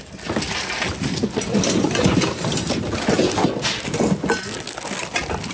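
Hands rummaging through a bin of mixed secondhand goods: plastic items rustling, clattering and knocking together irregularly.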